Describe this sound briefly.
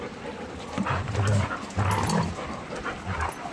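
Two dogs, a six-month-old puppy and a 13-year-old dog, play-fighting.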